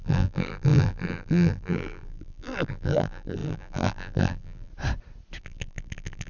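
A man's voice making a run of short, strained grunts and gasps of effort, each rising and falling in pitch, voicing someone hauling themselves up a wall. It gives way about five seconds in to a fast rattling series of clicks.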